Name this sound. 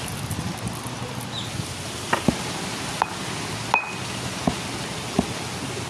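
mortar and pestle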